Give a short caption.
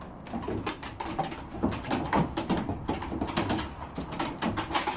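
A whippet and a kelpie cross playing rough on wooden decking: a dense, irregular clatter of claws and paws scrabbling and knocking on the boards.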